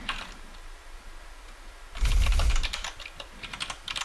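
Typing on a computer keyboard: a quick run of keystrokes about two seconds in, lasting about a second.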